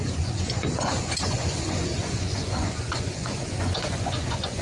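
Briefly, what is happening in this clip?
Irregular light metallic clicks and ticks of a wrench and loosened bolts being worked on a car's front disc-brake caliper, as the caliper bolts are taken out.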